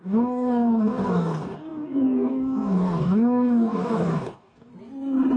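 Male African lions roaring: a series of long, loud roars, each rising and then falling in pitch, with a short break about four and a half seconds in before the next roar.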